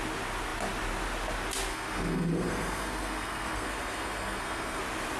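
Steady background hiss with a few light clicks and knocks of a plastic laptop being handled and set down, one sharper click about two seconds in.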